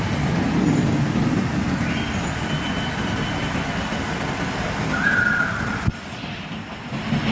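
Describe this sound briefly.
Steady low rumble of a large indoor glass atrium's ambience.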